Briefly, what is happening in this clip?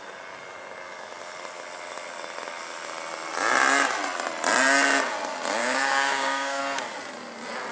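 Evo 15cc gasoline two-stroke engine of a Wild Bill U Can Do 3D RC airplane in flight.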